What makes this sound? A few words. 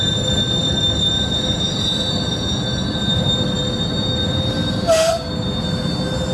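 model train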